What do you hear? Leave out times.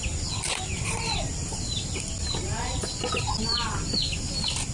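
Chickens clucking.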